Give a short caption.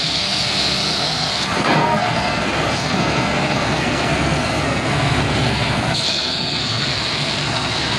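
An automatic plywood feeding machine runs with a steady mechanical noise.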